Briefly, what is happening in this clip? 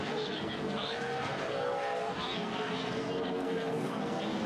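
A field of NASCAR Camping World Truck Series V8 race trucks running at speed, a steady engine drone whose pitch rises and falls as the trucks go by and accelerate through the turns.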